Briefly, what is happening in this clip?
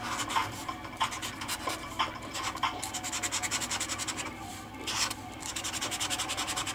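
Broad-tip marker rubbing and scratching across paper in quick, repeated strokes as it outlines letters.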